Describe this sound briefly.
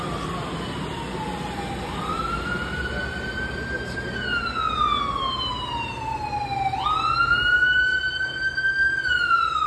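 A siren wailing.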